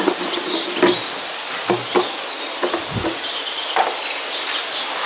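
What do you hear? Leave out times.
A series of light knocks and clicks, as of parts or tools being handled.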